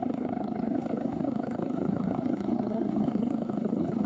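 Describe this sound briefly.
Radio-controlled model airplane's engine and propeller running at low throttle as the plane taxis, growing louder as it comes closer.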